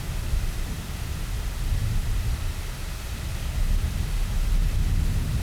Luttons, UK - inside church ... outside approaching thunderstorm ...
inside church ... outside approaching thunderstorm ... open lavalier mics on T bar on mini tripod ... background noise ...
Malton, UK, 26 July 2018